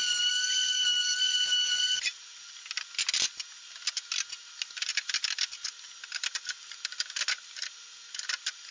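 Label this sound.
shop machinery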